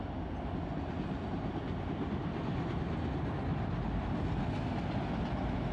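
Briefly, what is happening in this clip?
Freight train of autorack cars rolling steadily across a railroad overpass.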